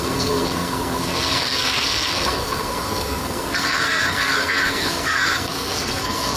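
Small waves lapping faintly at a sandy shore. About three and a half seconds in, a bird calls four or five times in quick succession.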